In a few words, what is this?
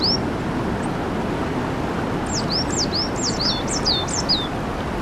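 songbird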